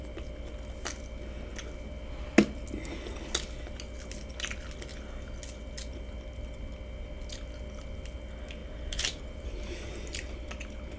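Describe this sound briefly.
Someone eating seafood: quiet chewing and scattered small wet clicks as shrimp are peeled by hand.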